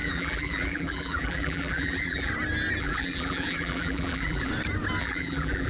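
A flock of birds calling at once, many overlapping calls throughout, with two sharp clicks near the end.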